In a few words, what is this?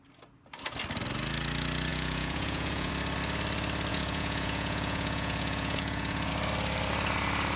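lawn mower engine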